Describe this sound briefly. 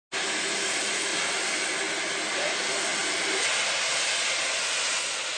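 LNER B1 steam locomotive 61306 Mayflower standing with steam blowing off, a loud steady hiss.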